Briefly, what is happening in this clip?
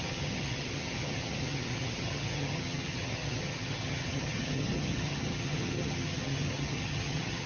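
Steady low rumble of airliner jet engines as the jet rolls along the runway.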